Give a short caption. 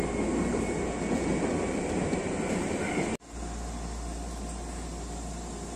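Ride noise inside a Nagano Electric Railway 8500 series (ex-Tokyu) electric train running at speed, with a faint whine slowly rising in pitch.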